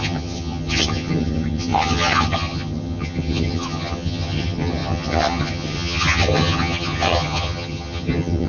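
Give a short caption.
Water sloshing and trickling around a person's legs as they wade through a calm river, a run of small irregular splashes.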